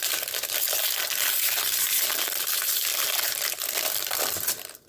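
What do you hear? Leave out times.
Thin plastic wrapper of a baseball card hanger pack being torn open and peeled off the card stack by hand: continuous crinkling and crackling.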